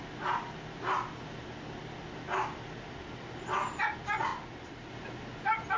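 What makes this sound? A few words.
puppy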